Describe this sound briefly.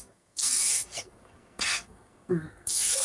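Airbrush spraying a coat of paint in bursts of hiss.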